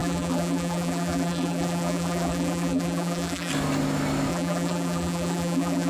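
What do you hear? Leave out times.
Steady low hum of running bench equipment, a few low tones held unchanged throughout.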